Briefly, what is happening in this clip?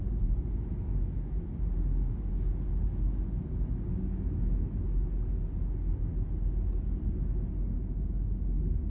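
Steady low rumble of a Hyundai compact car in motion, heard from inside the cabin: tyre, road and engine noise while driving at a steady speed.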